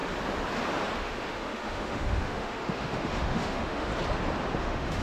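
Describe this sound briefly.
Small waves breaking and washing up a pebble beach, with wind on the microphone.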